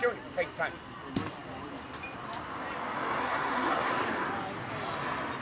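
A passing vehicle's noise swelling and fading over a couple of seconds, with a few short shouted calls near the start and a single sharp knock about a second in.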